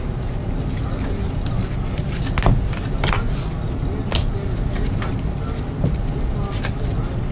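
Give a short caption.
Baseball trading cards handled in a stack: faint slides and flicks as cards are moved one by one.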